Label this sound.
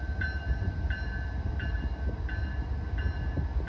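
freight train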